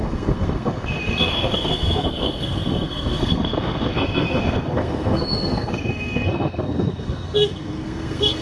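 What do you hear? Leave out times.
Riding on a motorbike in road traffic: a steady rumble of the engine and wind, with vehicle horns beeping several times.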